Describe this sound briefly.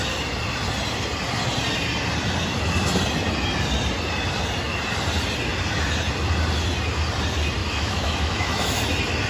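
Florida East Coast intermodal freight cars rolling past: a steady rumble of steel wheels on the rails, with faint high squealing from the wheels.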